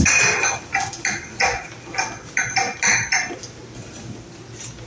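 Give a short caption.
Scattered small metallic clicks and clinks in short clusters.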